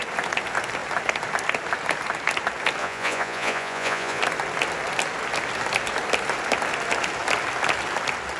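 Concert-hall audience applauding: many hands clapping densely and steadily, with no let-up.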